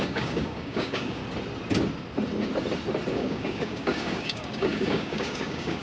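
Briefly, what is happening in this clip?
Train running on the track: wheels clattering over rail joints in an uneven run of sharp clicks, over a steady rumble.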